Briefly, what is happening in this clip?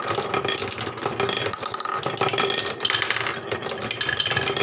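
Several small balls rolling round and round a wooden funnel bowl of a marble run, a continuous rolling rumble with many small clicks and rattles as they knock together and drop through the hole.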